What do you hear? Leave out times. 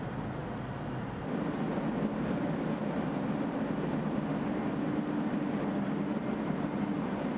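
SJ X2000 electric tilting train moving slowly past along the platform.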